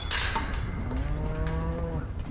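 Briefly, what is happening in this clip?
A herd of cattle mooing, many calls overlapping, each rising and falling in pitch.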